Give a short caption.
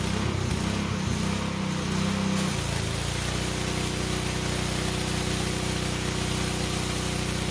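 DeWalt 3600 PSI gas pressure washer running steadily, its small engine's hum under the hiss of the high-pressure spray.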